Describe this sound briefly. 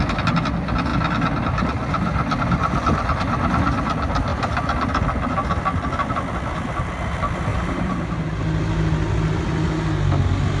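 Caterpillar D4K2 LGP crawler dozer's diesel engine running as the dozer works, with a rattly, clanking texture.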